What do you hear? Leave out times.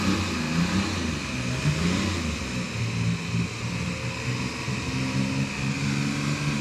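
An engine running, its pitch wandering up and down.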